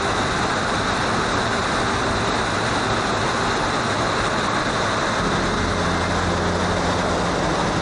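A vehicle on the move: steady road and engine noise, with a low engine hum growing stronger about five and a half seconds in.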